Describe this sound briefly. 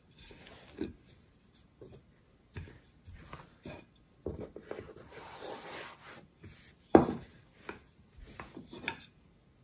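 Wooden rolling pin rolling dough on a bamboo cutting board: soft rubbing broken by scattered sharp knocks of the pin on the board.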